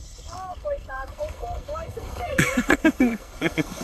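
A person talking, with a louder stretch about two and a half seconds in, over a low steady rumble.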